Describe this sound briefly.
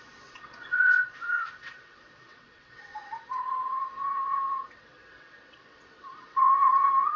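A person whistling a tune, clear single notes in short phrases with pauses between them.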